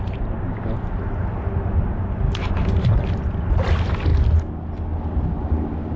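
Water sloshing and splashing around a kayak, over a steady low rumble of wind on the microphone, with a cluster of sharp splashes about halfway through.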